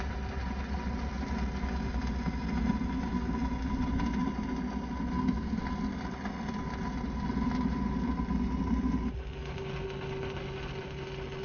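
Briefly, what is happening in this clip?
Arc welding on a steel deck plate: stretches of crackling, hissing arc noise over a steady hum, breaking off and starting again several times.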